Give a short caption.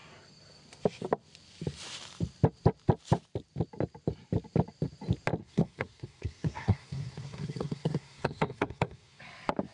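Pestle pounding in a stone mortar.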